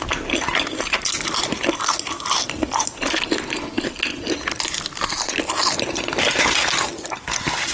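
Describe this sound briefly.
Close-miked chewing and crunching of a fried chicken and fries meal.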